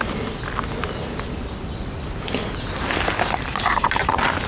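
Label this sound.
tackle handling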